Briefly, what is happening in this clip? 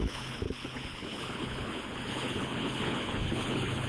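Lake water rushing and spraying under a knee board being towed behind a motorboat, with wind buffeting the GoPro microphone.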